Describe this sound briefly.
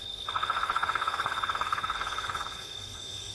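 Night-time nature ambience of insects: a steady high-pitched trill throughout.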